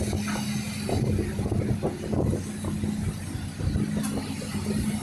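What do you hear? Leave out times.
Diesel engine of a Hitachi Zaxis 200 crawler excavator running at a steady working speed with a constant hum, as it swings its boom and lowers its bucket to dig sand.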